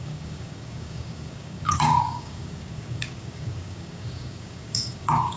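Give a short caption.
Scattered small clicks, taps and scrapes of objects being handled over a faint steady hum.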